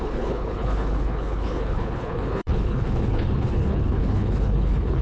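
Steady low drone of a glass-bottom tour boat's engines. It cuts out for an instant a little past halfway and comes back louder and deeper.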